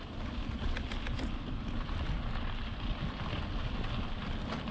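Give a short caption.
Electric mountain bike rolling along a dirt trail: a steady rough crunch of tyres on dirt and gravel, mixed with wind rumbling on the microphone.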